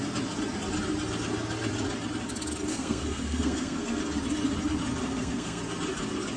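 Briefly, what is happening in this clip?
Steady machinery hum, an even mechanical drone with no breaks or knocks.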